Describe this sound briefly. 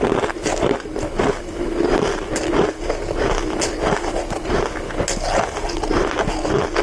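Biting and chewing mouthfuls of frost-covered ice close to the microphone.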